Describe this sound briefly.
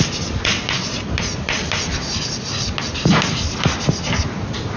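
Chalk on a blackboard while words are written: faint, irregular taps and short scratches.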